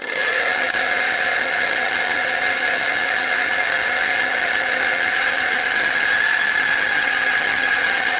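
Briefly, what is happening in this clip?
An RC model boat's motor gives a loud, steady whine, picked up close by a camera mounted on the boat.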